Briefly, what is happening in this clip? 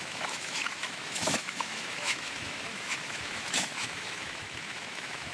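Steady rain falling, with many separate drops hitting close by as sharp ticks.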